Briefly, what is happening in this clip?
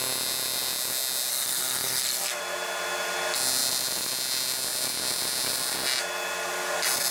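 AC TIG welding arc on aluminum buzzing steadily as a bead is run around a round boss welded into a plate.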